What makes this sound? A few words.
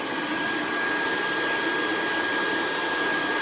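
leaf blower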